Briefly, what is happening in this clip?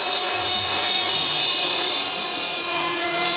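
Small handheld rotary tool with a cut-off disc whining as it cuts through the thin metal panel of a diecast model car, its pitch wavering with the load.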